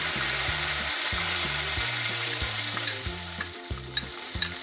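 Ground spice paste of chillies, shallots, garlic, candlenuts and tomato sizzling loudly in hot oil in a wok, just after it went in. The hiss eases off over the last two seconds while scattered pops and crackles come through.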